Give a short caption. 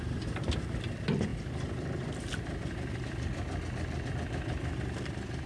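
Small boat outboard motor idling steadily.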